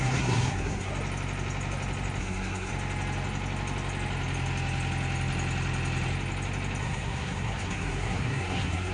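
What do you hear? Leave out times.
Hitachi UH035 excavator's diesel engine running steadily while the machine climbs onto a truck bed.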